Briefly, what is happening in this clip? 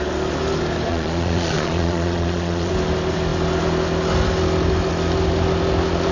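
Motorcycle engine running steadily as it is ridden along a wet road, over road noise.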